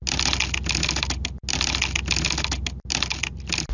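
Fast typing on a computer keyboard: a rapid run of key clicks in three stretches, with brief pauses about one and a half seconds in and three seconds in.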